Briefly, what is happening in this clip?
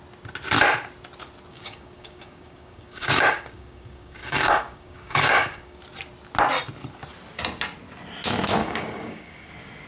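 Knife slicing onions on a wooden cutting board: about a dozen crisp, separate cuts at uneven spacing.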